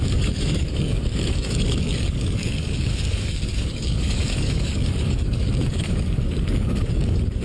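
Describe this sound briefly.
Wind buffeting the microphone of a camera riding down a dirt mountain-bike trail at speed, over the rumble of tyres on the dirt and frequent knocks and rattles as the bike hits bumps.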